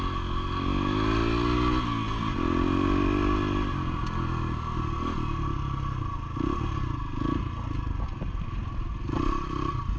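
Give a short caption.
Motorcycle engine running while riding over a rough, stony dirt track.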